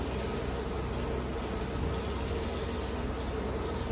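A steady buzzing hum, even in level throughout, like a small machine or electrical appliance running.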